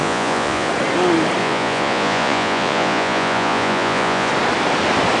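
Steady wash of sea surf on a sandy beach, an even rushing noise with no breaks.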